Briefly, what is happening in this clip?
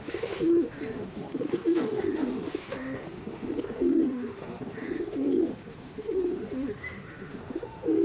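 A flock of domestic pigeons cooing, many low coos overlapping and repeating without a break.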